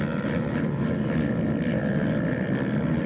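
Engine running with a steady, loud rumble.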